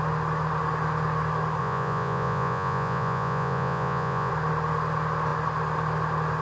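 A boat's engine running steadily, a constant low hum.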